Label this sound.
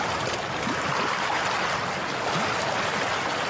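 water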